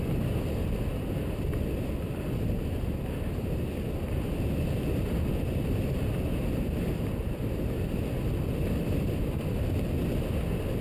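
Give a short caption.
Wind rumbling against the microphone of a GoPro HD Hero moving along a road at speed, a steady low buffeting.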